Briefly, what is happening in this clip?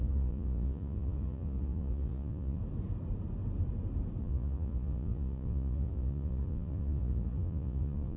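Car driving at low speed, heard from inside the cabin: a steady low rumble of engine and tyre noise.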